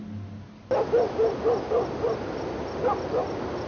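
Night-time outdoor ambience that starts suddenly about a second in. A steady high insect drone and regular chirps run under a string of short, low calls repeating several times a second.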